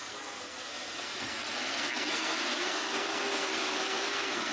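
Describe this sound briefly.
Isuzu light truck's diesel engine running as the truck creeps forward at low speed.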